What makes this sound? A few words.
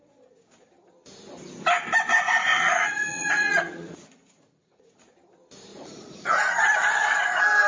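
rooster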